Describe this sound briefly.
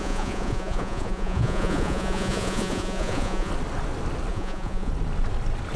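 Wind blowing across the microphone over choppy sea water washing around a small skiff, a steady loud rushing noise.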